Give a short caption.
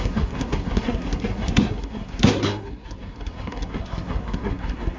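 Tractor engine running steadily, driving a PTO-powered screw cone log splitter, with an even pulsing beat.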